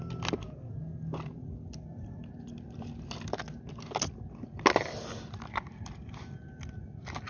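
Irregular knocks and clicks of paddling and of gear shifting in a small boat, over a faint low steady hum.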